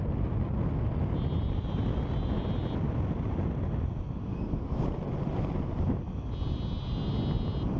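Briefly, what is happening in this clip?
Wind buffeting the microphone during paraglider flight, loud and steady throughout. Over it, a paragliding variometer gives faint warbling climb beeps in three short spells.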